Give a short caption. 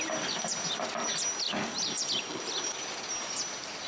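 Birds chirping in a dense, rapid stream of short high calls over a steady thin high-pitched tone.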